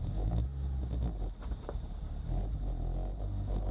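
Jeep engine running at low speed as the Jeep rolls along a dirt track, a steady low rumble heard from the open cab.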